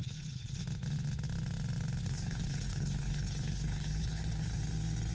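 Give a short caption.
Paramotor engine and propeller running.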